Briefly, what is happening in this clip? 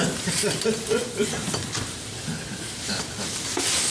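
Scattered sharp clicks and rustling handling noise.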